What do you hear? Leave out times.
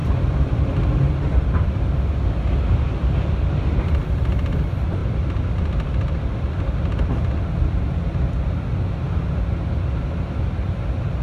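Cabin running noise of a 211 series electric train on the move: a steady low rumble of wheels on rail, with a few sharp clicks scattered through it.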